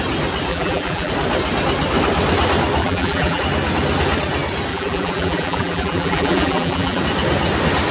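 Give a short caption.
Sawmill machinery running steadily: the diesel engine driving the saw.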